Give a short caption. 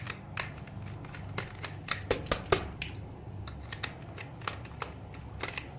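Hard plastic toy shell being handled and worked with a small tool: irregular clicks, taps and light scrapes of plastic on plastic and metal on plastic.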